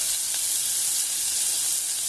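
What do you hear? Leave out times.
Diced onion sizzling in butter and oil in a metal pot, being sautéed until fragrant, while a wooden spatula stirs and scrapes through it with frequent knocks against the pot.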